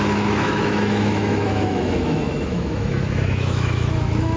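Hino RN285 tour bus's diesel engine running as the bus passes close by and pulls away, with tyre and road noise. A motorcycle engine runs near the end, when the low rumble swells.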